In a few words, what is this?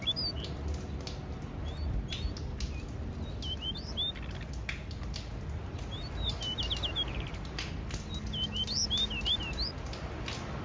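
finch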